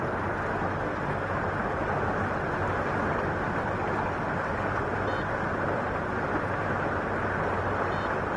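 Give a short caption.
Steady wind and river noise with the low, even hum of a small motorboat engine passing on the river.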